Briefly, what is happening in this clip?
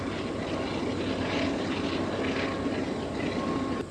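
Freight train's loaded hopper cars rolling across a steel trestle bridge.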